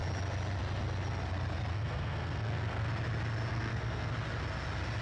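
T-72 tank driving cross-country under power, its 780 hp multi-fuel engine and running gear making a steady, loud, low rumble.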